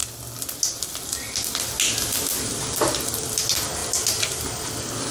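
Hot oil sizzling steadily with scattered sharp crackles and pops from mustard seeds spluttering in it: a South Indian tempering (tadka) in progress.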